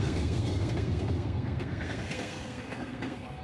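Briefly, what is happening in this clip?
Double-stack intermodal container train's well cars rolling past at close range: a steady low rumble with occasional clacks of wheels over the rail.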